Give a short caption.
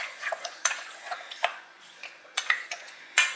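Pork spare ribs being mixed by hand in a stainless steel mixing bowl: an irregular string of clinks and knocks against the metal bowl.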